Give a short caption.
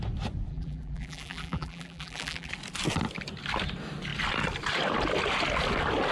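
Scattered knocks, scuffs and rustles of fishing gear being handled and moved about on a concrete seawall, over a low wind rumble on the microphone.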